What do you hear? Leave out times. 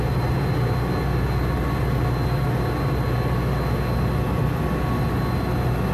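Metra EMD F40PHM-2 diesel locomotive at idle.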